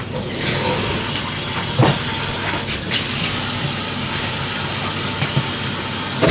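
Water pouring in a thin stream into a pour-over coffee dripper, with a soft knock about two seconds in and another near the end.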